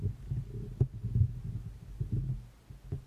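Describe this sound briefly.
Handling noise from a handheld camera as it is moved in toward the screen.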